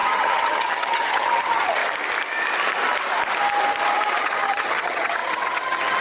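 Audience applauding with dense, steady clapping, with a few high voices calling out over it.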